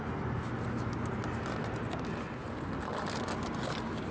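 Plastic windshield-pillar trim of a 1998 Chevy Astro van being pulled loose by hand: small scrapes and clicks of the plastic and its clips, with a few sharper snaps in the second half as the trim comes free. A steady low hum lies underneath.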